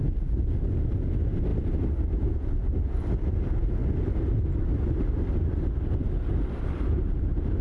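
Strong storm wind buffeting the microphone: a loud, steady low rumble with no let-up.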